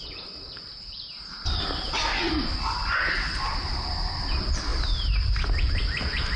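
A steady high-pitched insect trill, with birds chirping and calling over it. From about two seconds in, a loud low rumble buffets the microphone and then cuts off abruptly near the end.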